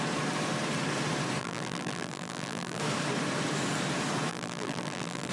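Automatic facial tissue packing machine running: a steady, even mechanical noise with no pauses or distinct strokes.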